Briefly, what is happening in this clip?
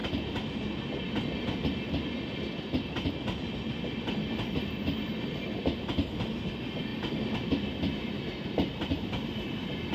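Indian Railways passenger coaches rolling past at close range, wheels clattering over the rail joints in a steady clickety-clack.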